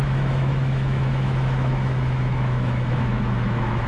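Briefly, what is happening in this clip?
Mitsubishi Lancer Evolution IX turbocharged four-cylinder engine climbing in revs.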